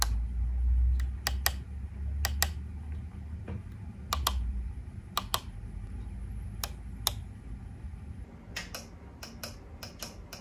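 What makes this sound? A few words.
push-button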